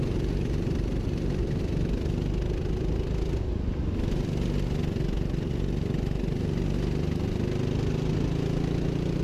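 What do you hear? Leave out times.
Go-kart's single 200cc engine running hard under the driver.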